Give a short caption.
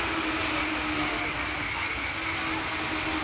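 Electric commuter train passing on the adjacent main line.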